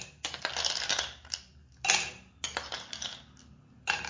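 Ice cubes clinking and knocking against a glass tumbler and a metal spoon as the spoon moves them in and over the glass: a string of about seven short, sharp clinks with short gaps between them.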